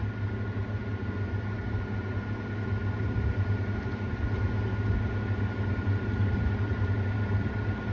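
Steady background hum and hiss with a thin constant high tone, and no distinct events.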